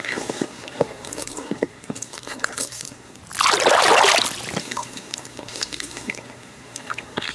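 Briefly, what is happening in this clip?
A hooked bass thrashing and splashing at the water's surface as it is drawn in to the bank and grabbed by hand. The splashing comes in several separate bursts.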